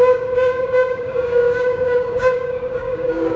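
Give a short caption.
Steam locomotive chime whistles blowing a long, steady chord of several notes, one note sagging lower before the long blast ends.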